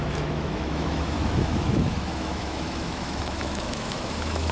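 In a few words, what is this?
car engine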